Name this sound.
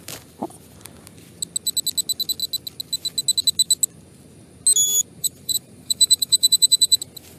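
pinpointer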